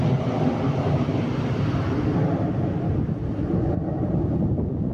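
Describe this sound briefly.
Twin-engine jet airliner flying overhead.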